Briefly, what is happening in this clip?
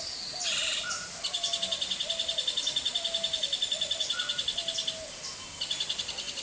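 Hoffmann's woodpecker calling: repeated fast, rolling rattled churrs, some long and held, with other birds calling behind.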